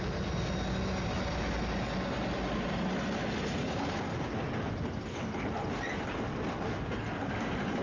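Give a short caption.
Class 57 diesel locomotives hauling a rail head treatment train past: the low rumble of the lead locomotive's two-stroke V12 engine grows louder as it approaches.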